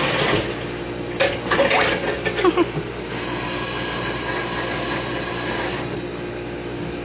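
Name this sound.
water tap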